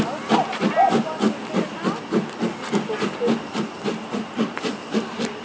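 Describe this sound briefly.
Small steam tank locomotive pulling away.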